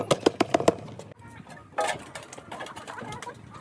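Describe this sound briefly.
Metal cooking pots clinking and knocking.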